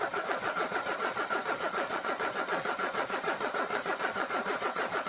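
Mercedes W116 300SD's five-cylinder OM617 turbodiesel cranked over on the starter for a compression test: an even chug of about eight compression strokes a second over a steady starter whine. The cylinders come in at about 330 to 345 psi, below the 380 to 400 expected of a well-maintained engine.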